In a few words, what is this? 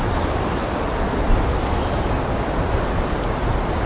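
cricket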